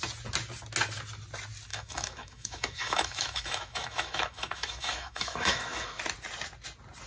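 Paper banknotes rustling and crinkling as they are handled, folded and slid into a cash envelope in a budget binder, with small ticks and one sharper snap about five and a half seconds in.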